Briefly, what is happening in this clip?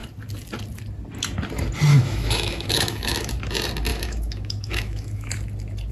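Close-up chewing and crunching of crispy battered fried chicken, with small crackles as the fried coating is bitten and chewed.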